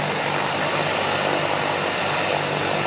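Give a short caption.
Medical helicopter sitting on the ground after landing with its turbine engine running and rotor turning, a steady loud turbine whine and rotor noise with a low hum underneath.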